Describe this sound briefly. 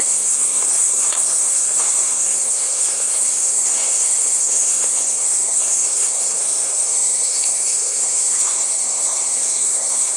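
Insects chirring in a steady, high-pitched drone.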